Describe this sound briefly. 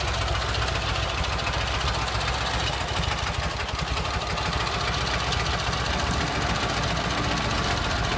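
Harley-Davidson XA's air-cooled flathead opposed-twin engine idling steadily, with a fast, even firing beat.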